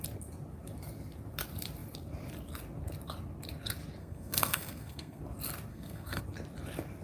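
A person biting and chewing a crisp waffle ice-cream cone close to the microphone: a string of small crunches and mouth clicks, the loudest crunch about four and a half seconds in.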